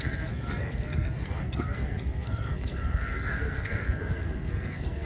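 Crows cawing repeatedly in short arched calls, over a steady low rumble.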